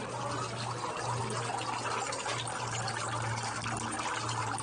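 Small fountain faintly trickling and splashing steadily into a stone basin, over a low steady hum.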